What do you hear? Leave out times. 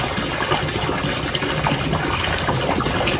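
Hot spring water pouring from a bamboo spout into a rock-lined outdoor bath, a steady splashing gush into the pool.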